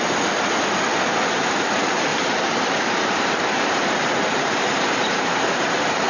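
A steady, even rushing hiss of churning water from a pond aerator, with no rhythm and no change in level.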